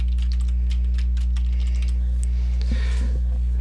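Typing on a computer keyboard: a quick run of light key clicks as a short line of text is typed, over a steady low electrical hum.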